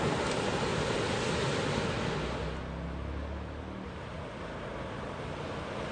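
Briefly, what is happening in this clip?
Wind rushing over the microphone, a loud even rush that drowns most else.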